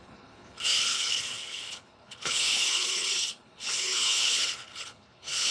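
Vessel cordless ball-grip screwdriver running in four short bursts of about a second each, its motor whine rising and then falling in pitch in each burst. It is driving a long screw into raw wood without a pilot hole, a job it only sort of manages.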